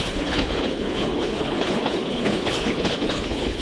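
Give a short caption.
Locomotive-hauled passenger train running, heard from an open coach window: a steady rumble of wheels and engine.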